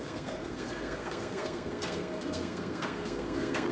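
Low, held cooing calls of a bird, with scattered short clicks of footsteps on wet stone paving.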